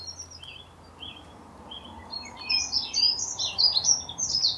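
Songbird singing: quick high chirps and twitters, sparse at first and getting busier and louder from about halfway through.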